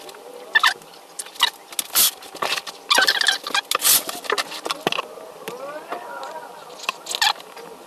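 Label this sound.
clicks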